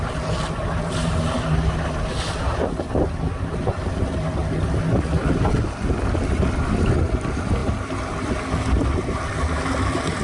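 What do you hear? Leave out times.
Yamaha 115 outboard motor running steadily as the skiff cruises across choppy water, its low hum mixed with water rush and wind buffeting the microphone.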